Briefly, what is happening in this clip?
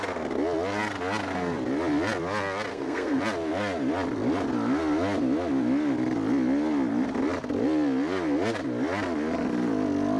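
Dirt bike engine revving up and down again and again as the throttle is worked.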